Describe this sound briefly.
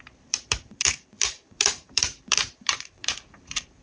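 LEGO bricks and plates being pressed and snapped together by hand.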